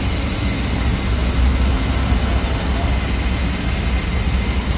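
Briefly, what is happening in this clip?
Power awning on an Airstream travel trailer retracting under its electric motor, with newly installed gas-spring rafters: a steady mechanical run. Wind on the microphone adds a fluctuating low rumble.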